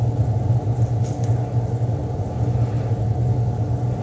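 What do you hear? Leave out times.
Steady low motor drone from the workshop.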